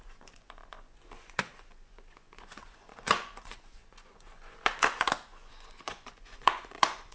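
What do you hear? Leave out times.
Stiff cardboard of an advent calendar crinkling and cracking under children's fingers as they press and pry at its small perforated doors.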